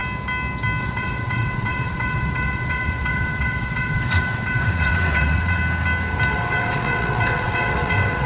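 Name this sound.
crossing bell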